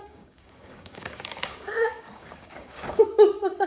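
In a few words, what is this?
laughter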